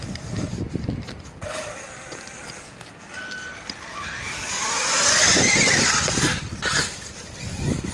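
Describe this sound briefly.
Traxxas E-Revo Brushless Edition RC monster truck's brushless electric motor and drivetrain whining.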